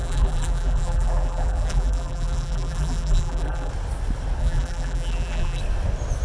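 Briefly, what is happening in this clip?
Outdoor ambience of wind rumbling on the microphone.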